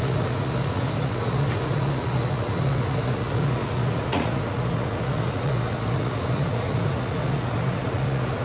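Low, steady pulsing hum of the rolled-ice-cream machine's refrigerated cold plate, with a metal spatula scraping and spreading ice cream base across the frozen steel surface and one sharp tap about four seconds in.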